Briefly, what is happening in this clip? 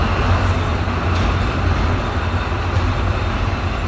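D10H (Dongfanghong 21) diesel-hydraulic locomotive running with a steady low drone as it pulls away, slowly fading.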